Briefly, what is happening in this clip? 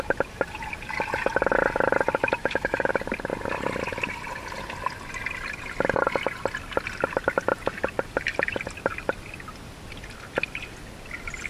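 Spring water heard underwater: a steady muffled wash.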